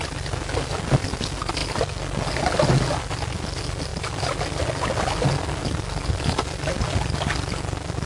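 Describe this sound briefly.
Water splashing and trickling around a sit-on-top kayak as it is paddled: irregular dips of the paddle blade with water dripping and running off it.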